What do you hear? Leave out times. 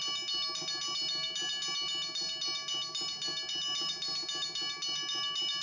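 WABCO BA-10 mechanical railroad crossing bell ringing continuously with rapid strikes, its gong's several tones sounding together and holding steady. The striker is wired to run as fast as its rotary solenoid and contacts can move, much faster than the bell is meant to ring in service.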